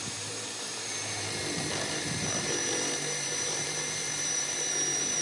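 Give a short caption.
Power drill boring out a spot weld in the steel sliding door sill of a VW T4 van, running at a steady speed with a constant high-pitched whine.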